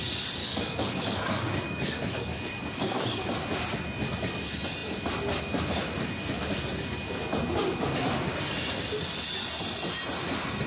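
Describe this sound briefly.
Grain train's covered hopper cars rolling past close by: a loud, steady rumble and clatter of steel wheels on rail, with a high wheel squeal over it.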